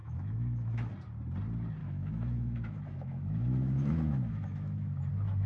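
Toyota Tacoma pickup engine revving up and down under load as the truck crawls up a rock ledge. The engine note swells and falls several times, highest about four seconds in, over scattered clicks and knocks of rock under the tyres.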